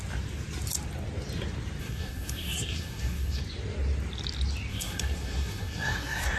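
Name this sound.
rooster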